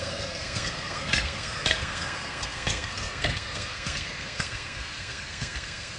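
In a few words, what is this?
electric train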